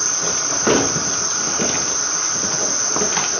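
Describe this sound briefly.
Wooden spoon stirring thick maize-flour porridge (ugali) in a steel pot, with a run of soft, irregular knocks and scrapes as the flour is worked into the boiling water. A steady high hiss runs underneath throughout.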